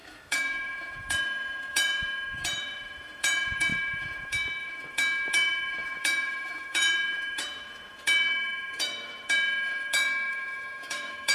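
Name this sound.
crossing bell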